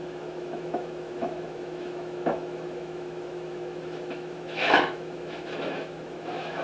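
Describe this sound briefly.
Metal loaf pan being handled on a glass-top stove with oven mitts: a few light knocks.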